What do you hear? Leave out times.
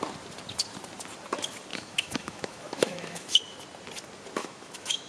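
Tennis ball being struck by rackets and bouncing on a hard court, a string of sharp pops and knocks through the rallies.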